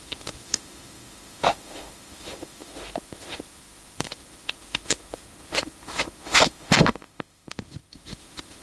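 White slime strewn with sprinkles, handled and pressed close to a microphone: scattered crisp clicks and crackles, with two louder crunches about six and a half seconds in and a brief gap just after.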